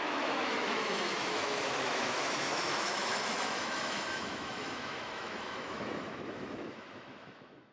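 Jet airliner's engines roaring as it passes low overhead, with a high whine above the roar. The sound eases off about six seconds in and cuts off abruptly near the end.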